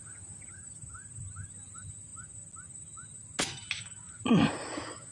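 A single sharp shot from an FX Impact M3 PCP air rifle about three and a half seconds in, followed about a second later by a louder, longer burst of noise. Before the shot, a bird gives a string of short, evenly spaced notes.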